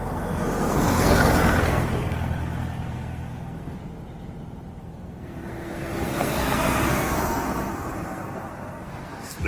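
A motorbike and then a small Isuzu flatbed truck drive past on a gravel dirt road, engines and tyres on the loose stones swelling and fading: the first pass peaks about one and a half seconds in, the truck's near the end.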